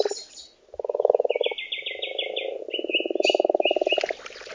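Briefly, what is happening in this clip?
A breeding chorus of common frogs.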